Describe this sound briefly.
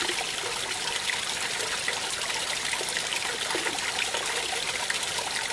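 Small forest creek spilling over a low drop into a shallow pool: a steady trickle and splash of running water.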